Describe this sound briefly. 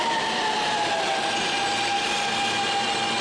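New York City subway train pulling into the station and braking, with steady wheel and car noise.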